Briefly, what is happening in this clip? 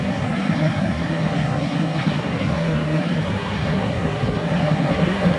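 New Holland T9.450 four-wheel-drive tractor's diesel engine running steadily under load while pulling an anhydrous ammonia side-dressing toolbar. It grows slightly louder as the tractor approaches.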